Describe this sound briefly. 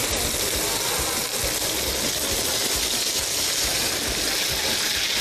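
Sausage pieces sizzling in a frying pan, beside a saucepan of water at the boil.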